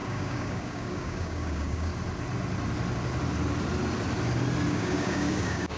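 Bharat Benz sleeper bus engine heard from the driver's cabin, pulling away and gaining speed: a low rumble that slowly grows louder, with a faint whine rising in pitch over the second half.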